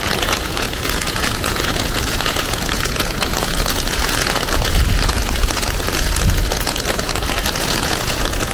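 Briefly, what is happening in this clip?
Steady rain falling, with many small drop ticks over an even hiss.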